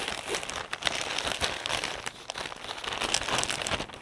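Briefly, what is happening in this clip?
Crinkly packaging rustling and crackling irregularly as a cross-stitch kit is handled and unpacked.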